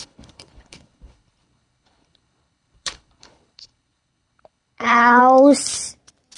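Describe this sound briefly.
Plastic toy monster figures being handled and moved over carpet: faint scattered clicks and rustles.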